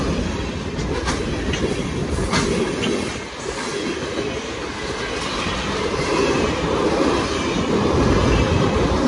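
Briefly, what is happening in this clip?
Freight train's covered hoppers and boxcars rolling past close by, steel wheels clicking over the rail joints in a steady rhythm.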